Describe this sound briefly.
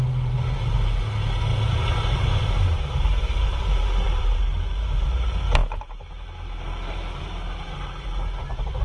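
Outboard engine of a rigid inflatable rescue boat running under way, with heavy wind rumble on the camera microphone.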